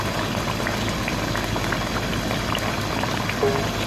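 Spinach-and-mutton curry bubbling in an aluminium pot on a gas stove: a steady simmer with many small, irregular pops.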